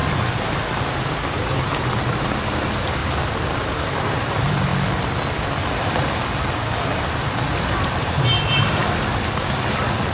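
Heavy rain pouring steadily, with the low hum of vehicle traffic underneath. A short, high tone sounds about eight and a half seconds in.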